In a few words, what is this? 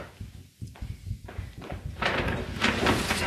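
gift bag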